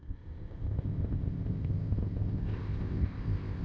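Motorcycle engine running at low road speed under a dense low rumble of wind on the microphone. The sound fades up from silence over the first second.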